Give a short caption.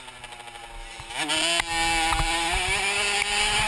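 Dirt bike engine revving up and down as it is ridden round a motocross track, climbing in pitch on the throttle and dropping off, with long held high-rev runs. Wind buffets the bike-mounted microphone, and sharp knocks come from the bumps.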